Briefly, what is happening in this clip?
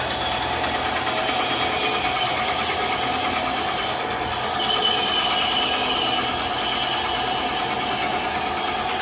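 Skil 2.5-amp 9-inch benchtop band saw running steadily, its blade cutting through a slab of cherry wood in a test cut of a newly fitted blade.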